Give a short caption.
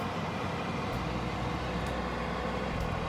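Fan oven's convection fan running, a loud steady rush of air with a low hum.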